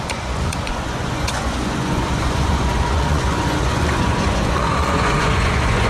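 Approaching Amtrak passenger train, cab car leading with a Siemens SC-44 Charger diesel locomotive pushing at the rear: a steady low rumble that slowly grows louder as the train nears.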